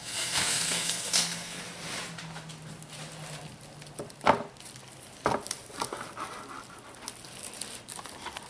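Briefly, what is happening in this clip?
Bubble wrap and plastic packaging film crinkling as packed parts are handled and unwrapped.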